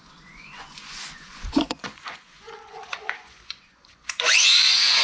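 Angle grinder with a 120-grit flap disc switched on about four seconds in, whining up to speed and then running steadily and loudly. Before that, a few light clicks and knocks of bolts and tools being handled.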